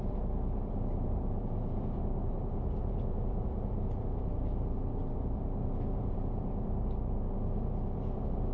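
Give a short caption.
Boat engine running steadily, a low drone with an even pitch.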